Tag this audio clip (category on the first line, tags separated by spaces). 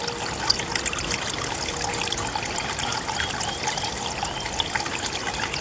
Soundscapes > Nature
Mildura soundscape wind